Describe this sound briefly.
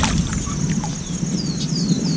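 A small snook being played and reeled in beside a plastic kayak: water sloshing and splashing as the fish thrashes at the surface.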